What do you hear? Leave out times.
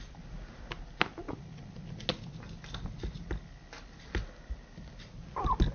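A kitten's paws tapping and scrabbling on a wooden door and floor as it plays.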